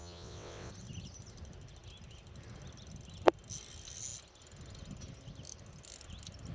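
Spinning reel being cranked against a hooked fish, a faint steady run of small high clicks, with one sharp knock a little under three and a half seconds in.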